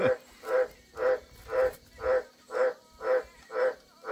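A frog calling over and over, one short call about every half second, nine calls in a row at an even pace.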